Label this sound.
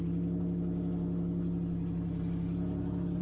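truck engine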